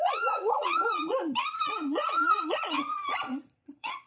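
Two-month-old aspin puppy crying in a long, high-pitched, wavering howl that rises and falls repeatedly, then a short cry near the end, in distress and fear as its bite wounds are being treated.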